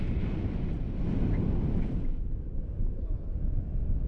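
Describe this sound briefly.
Wind buffeting an action camera's microphone during a tandem paraglider flight.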